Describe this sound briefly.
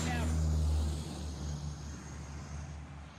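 Twin-turboprop plane running at high power down the runway on its takeoff roll as it passes close by: a deep propeller drone with a high turbine whine.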